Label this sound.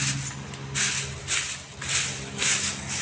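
broom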